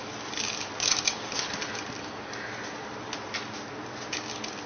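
Ladle stirring idli podi ingredients (roasted lentils and dried red chillies) together in a pan for a last light roast: irregular light scrapes and clicks of the ladle against the pan, over a faint steady hiss.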